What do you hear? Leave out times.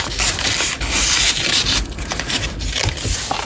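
Paper and cardstock pages of a handmade junk journal being turned and handled: faint rustling with scattered small taps and flaps.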